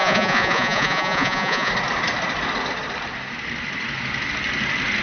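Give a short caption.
A 5-inch gauge coal-fired GWR 61XX live steam tank locomotive running under steam.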